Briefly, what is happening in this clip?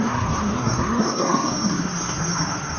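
A steady, high-pitched insect chorus.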